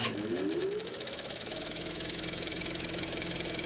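A small machine starts up with a rising whine, then runs on with a fast, even mechanical clatter over a steady hum.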